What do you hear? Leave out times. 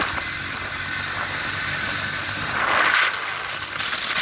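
Motorcycle engine running as it rides along the road, under a steady rush of wind on the microphone.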